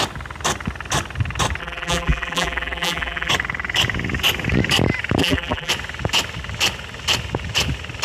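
Big gun sprinkler on a hose-reel irrigator, its drive arm clacking about twice a second as it steps the gun round, over the steady rush of the water jet. A few heavier thumps come about five seconds in.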